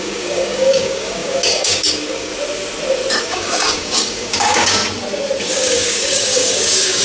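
Metal kitchenware clinking and knocking: a knife and an aluminium pressure-cooker pot as potatoes are cut into it, with the loudest clatter about four and a half seconds in. Then a kitchen tap starts running near the end.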